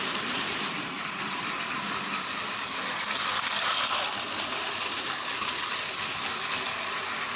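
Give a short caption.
Battery-powered Plarail toy Shinkansen trains running on blue plastic track: a steady, high-pitched whirring rattle of small motors, gears and wheels clattering over the track joints.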